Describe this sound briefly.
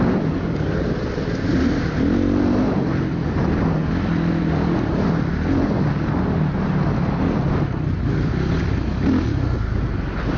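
Dirt bike engine running under way, its pitch rising and falling again and again as the throttle is worked through the turns.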